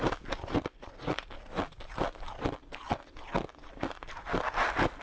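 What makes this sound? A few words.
ice chewing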